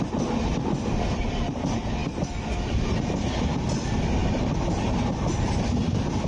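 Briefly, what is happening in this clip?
WAP7 electric locomotive honking as it passes.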